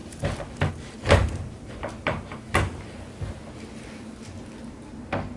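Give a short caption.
Wire dog crate rattling and knocking as a Bernese Mountain Dog puppy moves around inside it and picks up a toy: scattered sharp knocks and clanks.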